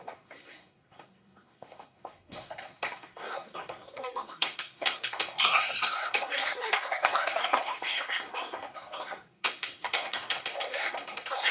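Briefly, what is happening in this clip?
Ping-pong rally: the celluloid ball clicking sharply off paddles and the table many times.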